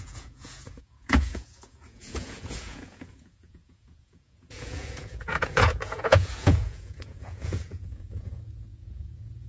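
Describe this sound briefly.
Clicks, knocks and thunks of a car's interior fittings being handled, such as the gear lever and the glove box, with scraping of plastic trim in between.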